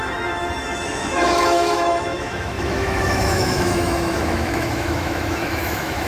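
Trains passing close by: a diesel locomotive horn sounds over the heavy rumble and clatter of a train going past. The horn note sags slightly in pitch near the middle.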